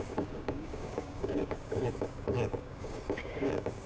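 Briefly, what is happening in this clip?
Hand screwdriver turning a windshield mounting screw, snugging it into a rubber-sleeved mount: a run of irregular small metal clicks with some rubbing and scraping.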